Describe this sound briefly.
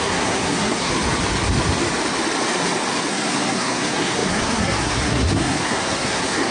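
Muddy water rushing steadily through a breach in a drained beaver dam and down a ditch, with a few brief low thumps.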